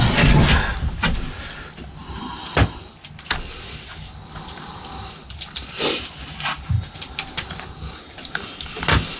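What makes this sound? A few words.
spoon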